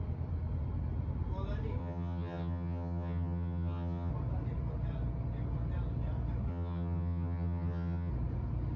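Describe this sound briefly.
Inside an Otokar Kent C18 articulated city bus under way: steady engine drone and road noise.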